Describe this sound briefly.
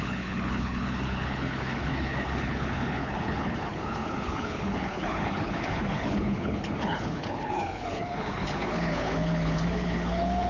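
Heavy diesel engine of a Bell 4206D scraper tractor working under load while pulling a scraper, its pitch stepping up and down with revs and gear changes.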